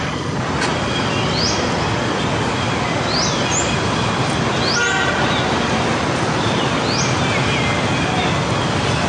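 Outdoor ambience: steady background hiss with a short, high, upward-sweeping call repeated about every two seconds, typical of a bird, and one louder, buzzier call about five seconds in.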